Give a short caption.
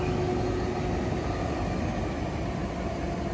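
Kubota M7-151 tractor's four-cylinder turbo diesel running as the tractor drives slowly.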